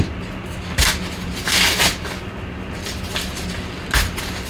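Hands crinkling and tearing open a heavy-duty yellow paper envelope: scattered paper crackles, with a longer rustling tear about two seconds in.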